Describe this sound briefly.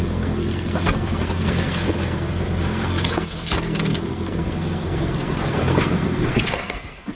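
Yamaha WaveRunner FXHO jet ski engine idling steadily.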